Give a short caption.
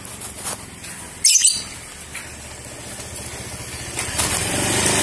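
A lovebird giving short, shrill single calls, four of them, the last two in quick succession.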